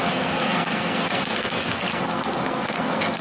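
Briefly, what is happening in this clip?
Scattered small clicks and crackles from people drinking out of thin plastic cups and handling them, over a steady background hum.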